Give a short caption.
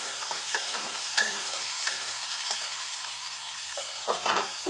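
Chopped onion and garlic sizzling in hot oil in an aluminium kadai, with a metal slotted spatula clinking and scraping against the pan as it stirs.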